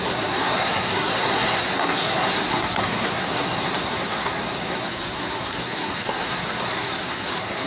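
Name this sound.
rain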